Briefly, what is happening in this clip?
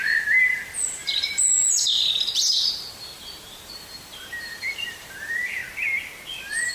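Songbirds singing and chirping in bursts of quick, varied notes, several calls overlapping, with short pauses between phrases over faint background hiss.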